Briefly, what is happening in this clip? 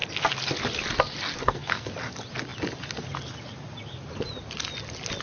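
Knife slicing through a grilled steak's charred crust on a wooden cutting board.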